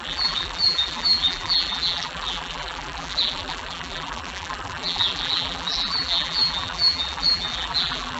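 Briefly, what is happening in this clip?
Songbirds singing.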